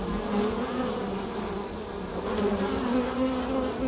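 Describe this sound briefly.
Carniolan honey bees buzzing at a hive entrance as foragers fly in and out, many wingbeat hums overlapping and wavering in pitch as single bees pass close.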